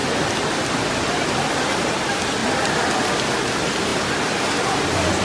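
Steady splashing of several swimmers racing butterfly, merged into the echoing din of an indoor competition pool hall. A low hum joins in near the end.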